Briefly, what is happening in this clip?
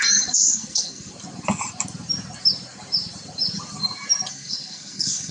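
A small bird chirping.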